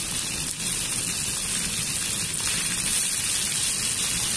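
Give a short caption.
Tuna cubes sizzling in oil in a frying pan over a campfire, a loud steady hiss.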